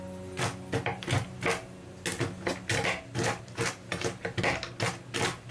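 Chef's knife chopping mixed nuts on a wooden cutting board: a few scattered chops, then quick, even chopping from about one and a half seconds in, roughly four or five strikes a second.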